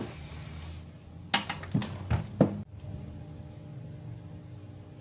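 A metal power-amplifier chassis being turned round and set down on a workbench: four or five sharp knocks and clatter between about one and two and a half seconds in, then a single sharp click near the end as a front-panel control is pressed.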